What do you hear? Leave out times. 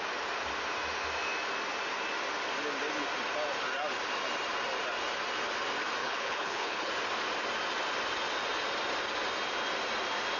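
MQ-9 Reaper's turboprop engine running on the ground with its propeller turning, a steady noise with a faint high whine slowly rising in pitch.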